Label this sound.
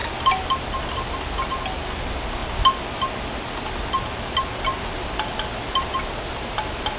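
chimes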